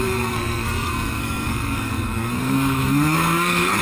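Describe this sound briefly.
Snowmobile engine running under way.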